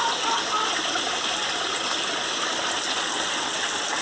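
Steady rush of running water from a backyard aquaponics system's circulating water flow.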